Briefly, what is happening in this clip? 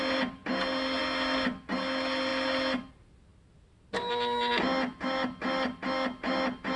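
Epson Stylus Color 640 inkjet printer running, its motors whining with steady tones as the mechanism moves.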